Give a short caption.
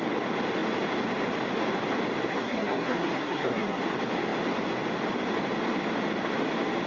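Steady cabin roar inside a Boeing 737-800 in flight on descent: airflow over the fuselage and the CFM56 engines, with a faint steady high tone.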